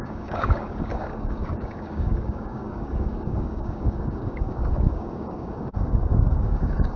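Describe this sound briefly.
Wind buffeting the microphone in gusts over water lapping against a small boat's hull.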